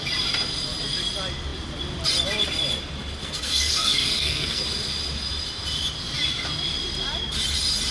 cologne, chlodwigplatz, kvb haltestelle, bahn
soundmap cologne/ nrw
chlodwigplatz nachmittags, einfahrt einer strassenbahn an die haltestelle
project: social ambiences/ listen to the people - in & outdoor nearfield recordings